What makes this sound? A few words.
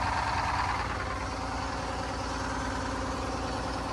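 dredge engine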